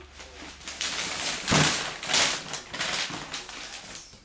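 Brown kraft paper wrapping rustling and crumpling as it is pulled off a cardboard box, with a louder burst about one and a half seconds in.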